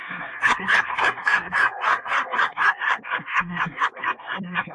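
A man laughing in a long run of short, squeaky, high-pitched laugh bursts, about four a second.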